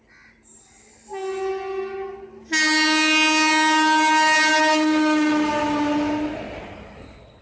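Indian Railways WAP-4 electric locomotive's horn sounding as the train arrives: a short higher note about a second in, then a long, loud lower note lasting about four seconds, and another lower blast starting near the end, over the rumble of the moving train.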